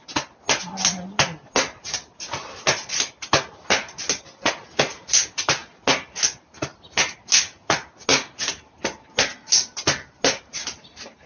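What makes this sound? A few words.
hand slaps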